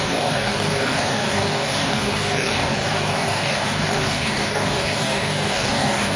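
Rice husk grinding machine powered by a 6.5 hp petrol engine, running steadily as it grinds rice husks.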